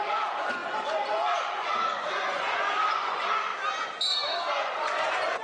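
Live sound of a basketball game in a gym: the ball bouncing on the hardwood, sneakers squeaking in short chirps, and spectators talking, all echoing in the large hall.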